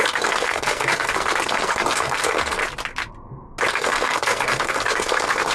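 Applause, dense clapping in two bursts of about three seconds each that begin and end abruptly, with a short quiet gap between them.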